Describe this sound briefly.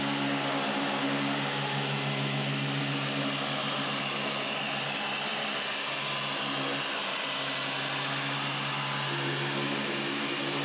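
Electric machine polisher running steadily while buffing out light swirl marks in the paint. Its motor hum wavers in strength as it works.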